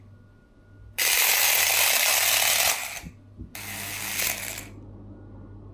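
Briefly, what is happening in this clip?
Tiny 1/64-scale Hot Wheels RC car's electric motor whirring hard in three short bursts as it is driven.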